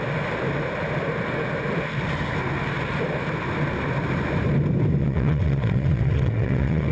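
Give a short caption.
Loud, steady rush of freefall wind buffeting a helmet-mounted camera's microphone.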